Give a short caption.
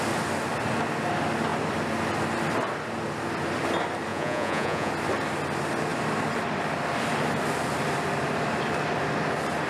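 Diesel engine and hydraulics of a KMC 400 long-front demolition excavator (built on a Hitachi ZX350LCD-6) running steadily under load, with faint creaking and scraping of steel roof sheeting and framework as the boom works in the roof.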